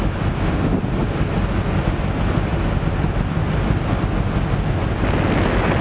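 Strong mistral wind buffeting the microphone on a ferry's open deck, a heavy rumbling rush, over the wash of rough sea. Near the end the hiss of churning water along the hull grows.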